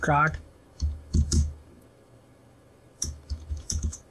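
Computer keyboard typing: a few keystrokes about a second in, a pause, then another run of keystrokes near the end. A short vocal sound just after the start.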